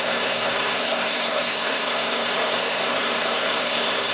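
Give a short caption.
Milling machine spindle running steadily while a small drill bit bores tapping holes for M2 threads into an aluminium plate: a constant motor and gear drone with a steady hum.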